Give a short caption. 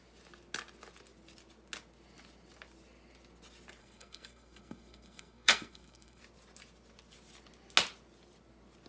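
A paper shipping envelope is torn open and its contents handled.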